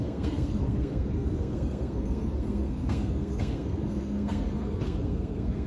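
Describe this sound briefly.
MTR Tsuen Wan Line electric train rolling slowly through depot pointwork, with a steady low rumble and a faint hum. Its wheels click irregularly over rail joints and points.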